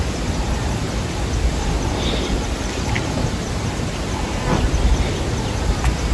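Open-air ambience: a steady low rumble with a few faint, short high chirps in the middle and near the end.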